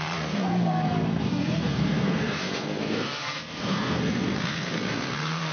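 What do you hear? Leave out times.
Several motocross bikes' engines running hard, their note rising and falling again and again as the riders rev, shift and throttle through the mud.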